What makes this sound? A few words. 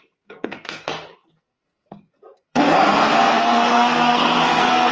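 blender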